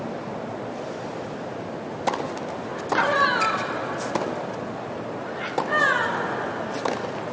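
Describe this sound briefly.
Tennis rally.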